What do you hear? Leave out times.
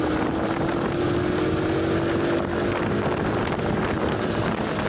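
Small motorcycle engine running under way with heavy wind and road noise.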